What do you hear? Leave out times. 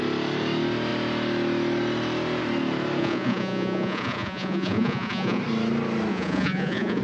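Ford Mustang engine held at high revs during a burnout, with the rear tyres spinning and smoking.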